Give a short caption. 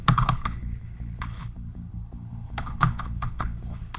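Typing on a computer keyboard.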